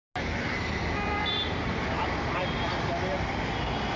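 Outdoor street ambience: a steady wash of road traffic noise with indistinct voices, and a brief high tone about one and a half seconds in.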